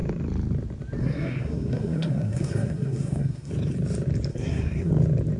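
Domestic cat purring: a faint, steady low rumble with a brief pause about three and a half seconds in.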